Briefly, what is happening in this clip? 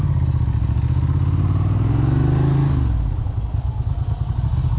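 Capello SP78 moped engine running, its pitch rising and falling several times as the throttle is opened and closed.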